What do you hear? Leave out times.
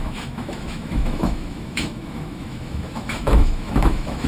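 Irregular knocks and thumps from a small ball and scuffing feet during an indoor ball game, with a few short high squeaks.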